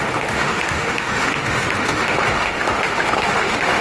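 Concert audience applauding in a large hall, a dense wash of clapping. One nearby pair of hands stands out in a steady beat of about two and a half claps a second.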